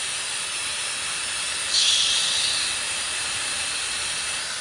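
A steady hiss runs throughout, with a short soft rustle of fabric about two seconds in as a Pomeranian puppy scrabbles at a cloth on a quilt.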